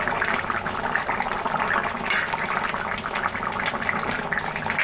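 Thick yam-and-potato curry simmering in a kadai, bubbling and sizzling softly, with freshly added ghee. There are two sharp clicks, about two and four and a half seconds in.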